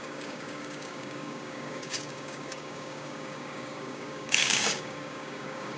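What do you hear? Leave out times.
Handling noise from a plastic Lego Technic chassis.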